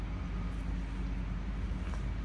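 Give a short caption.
Large diesel engine idling steadily, a low even rumble with a faint high whine over it.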